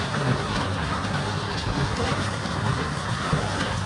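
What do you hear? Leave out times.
Six-cylinder 120 hp tractor engine running steadily under load while pulling a New Holland BB960 large square baler, with the baler's machinery working; a loud, even drone with a low hum.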